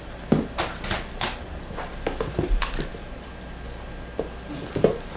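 Light handling sounds in a small room: about ten short, irregular clicks and rustles, bunched in the first half and again near the end, over a steady low hiss.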